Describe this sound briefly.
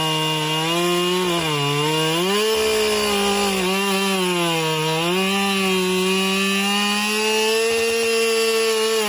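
Chainsaw engine running at high speed while carving into a log. Its pitch sags repeatedly as the bar bites into the wood and climbs again as the cut is eased off.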